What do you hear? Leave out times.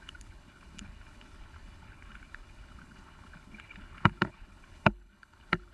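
Muffled underwater sound picked up through a camera's waterproof housing.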